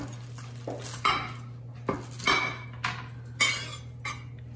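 Metal serving fork clinking and scraping against a serving tray while cutting and lifting crisp rice crust (tahdig): three sharp clinks about a second apart, with softer taps and scrapes between.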